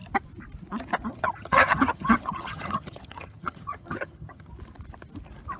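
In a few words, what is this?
duck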